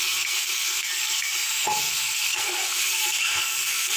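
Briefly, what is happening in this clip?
Freshly added sliced red onions sizzling in hot oil, a steady frying hiss, while a metal spatula stirs them, clinking and scraping against the metal pot now and then.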